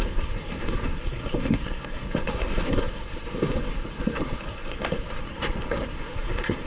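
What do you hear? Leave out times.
Irregular knocks and clatter as a loaded single-wheel hiking cart rolls over wooden boardwalk planks, with a low rumble underneath.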